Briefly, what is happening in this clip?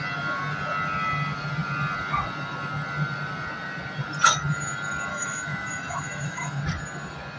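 Medway electric locomotive moving slowly through the station, giving a steady whine of several held tones over a low hum.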